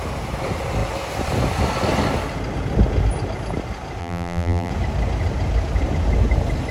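Diesel engines of large decorated trucks running as they drive slowly past and turn in, a steady low rumble. A short hiss comes about two seconds in, and faint, rapid, evenly spaced beeping starts near the end.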